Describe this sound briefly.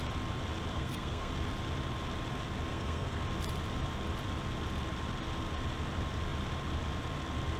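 Steady room hiss with a faint, constant high hum, and a few faint ticks.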